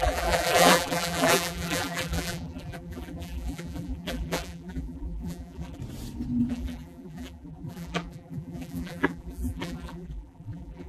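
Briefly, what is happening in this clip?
Paper shopping bag and tissue paper rustling and crinkling as things are unwrapped and lifted out.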